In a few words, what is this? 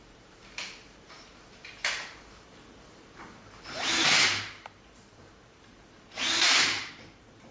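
cordless drill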